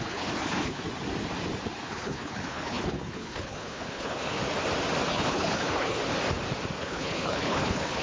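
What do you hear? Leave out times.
Mountain waterfall and white-water stream: a loud, steady rush of falling and tumbling water.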